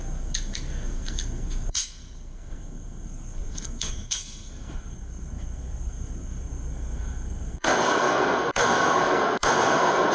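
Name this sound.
pistol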